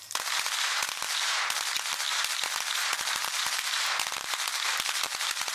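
Firecrackers going off in a rapid, uneven chain of sharp bangs that starts a little under half a second in and keeps going without a break.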